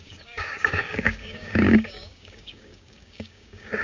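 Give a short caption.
Animal calls, rough and rapidly pulsing, in two bouts.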